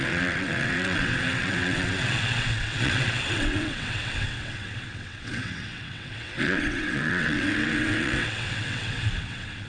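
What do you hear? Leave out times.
Motocross bike's engine revving hard through a lap, its note climbing and falling again and again, and dropping away several times where the throttle is closed before picking back up.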